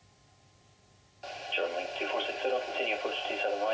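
Air traffic control radio: a faint hiss with a steady hum, then about a second and a half in a transmission cuts in abruptly and a voice talks over the radio, thin and narrow-sounding.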